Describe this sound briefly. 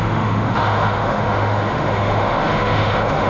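New Holland CR9040 combine harvester running at a distance: a steady low engine hum under a continuous machinery rumble.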